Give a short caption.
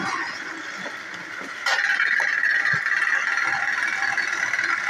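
Battery-powered TrackMaster toy train engines running on plastic track: small electric motors whirring with gear rattle.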